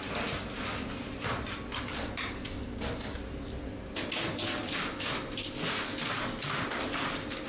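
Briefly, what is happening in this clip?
Irregular clinks and knocks of things being handled, several in quick runs at times, over a steady faint hum.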